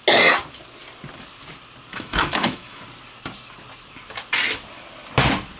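Wooden bathroom door of a travel trailer being opened, with four short, loud knocks and rattles over a few seconds.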